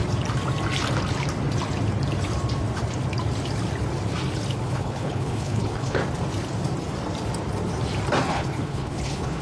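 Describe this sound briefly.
Water trickling and dripping steadily from soaked, freshly dyed cloth held up to drain, with a few sharp clicks now and then.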